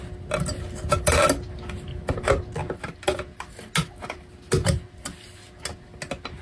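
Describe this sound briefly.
Irregular light clicks, taps and scrapes of a retaining ring being worked by hand into a clock's dial ring.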